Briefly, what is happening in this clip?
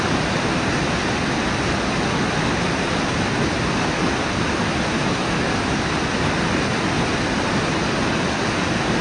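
Steady rush of the Brooks River pouring over Brooks Falls, an even roar of falling white water.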